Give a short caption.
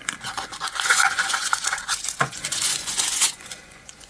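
Thin plastic packaging being pulled open by hand, crinkling and tearing, with a few light clicks and taps from the small cardboard box and its parts.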